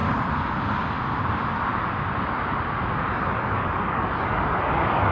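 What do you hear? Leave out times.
Airliner engines running, heard as a continuous rushing noise that holds steady without a clear rise or fall.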